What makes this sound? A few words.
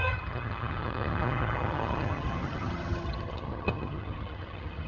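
pouring water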